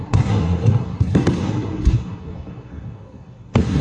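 Fireworks going off: about six sharp bangs of bursting shells at irregular intervals over a low rumble, with a short lull before a loud bang near the end.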